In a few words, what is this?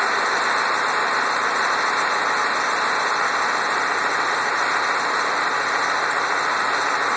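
diesel engine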